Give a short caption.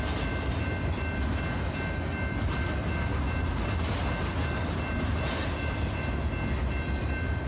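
BNSF freight train of double-stack container cars passing close at speed.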